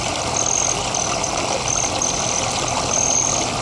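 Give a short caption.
Outdoor ambience: a steady wash of noise.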